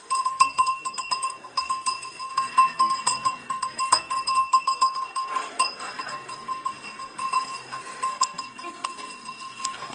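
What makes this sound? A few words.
goat bell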